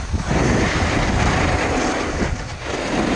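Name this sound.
snowboard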